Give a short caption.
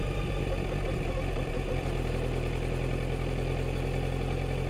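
Kawasaki Z900RS 948 cc inline-four engine running at steady low revs through its full-system exhaust while the motorcycle rolls along.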